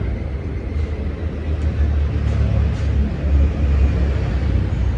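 A steady low rumble, with a few faint ticks about halfway through.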